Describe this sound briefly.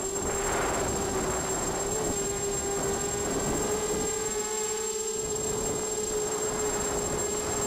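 ZMR250 racing quadcopter's brushless motors and propellers whining at a steady pitch, heard close up from the camera mounted on the craft.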